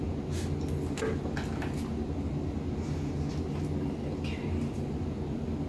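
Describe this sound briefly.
Paper towel rustling and brushing in short scattered bursts as it is wiped around the rim of a freshly poured acrylic painting, over a steady low hum.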